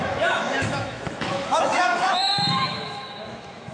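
A football kicked and banging against the boards of an indoor five-a-side pitch, with a few sharp impacts near the start and again about one and a half seconds in, among players' shouts.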